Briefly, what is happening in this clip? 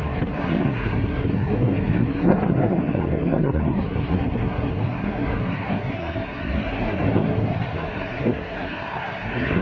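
Jet engines of an Airbus A320-214, its twin CFM56-5B turbofans, running as the airliner moves along the runway.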